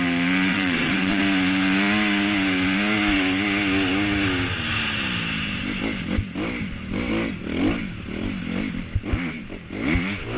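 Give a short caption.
Motocross bike engine running hard on the track, heard from the rider's helmet.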